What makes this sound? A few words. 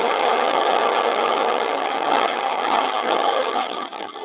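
wind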